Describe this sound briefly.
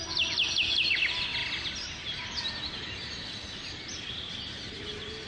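Songbirds calling and chirping.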